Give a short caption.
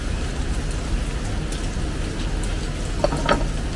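Soft scattered clicks and crackles of rambutan rinds being split and peeled open by hand and with a knife, over a steady low background hum.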